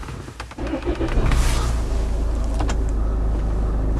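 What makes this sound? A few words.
car engine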